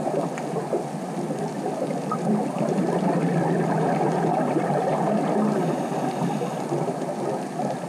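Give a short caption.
Underwater ambience recorded beneath the sea.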